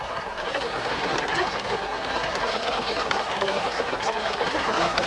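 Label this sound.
cart wheel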